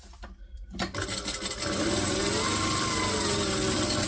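Mitsubishi industrial lockstitch sewing machine stitching a seam. It starts about a second in, speeds up, then slows and stops near the end.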